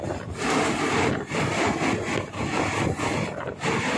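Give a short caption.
Diesel-hauled passenger train 257 of the State Railway of Thailand running steadily on the Nam Tok line, its wheels clicking over rail joints in a continuous rumble and rattle.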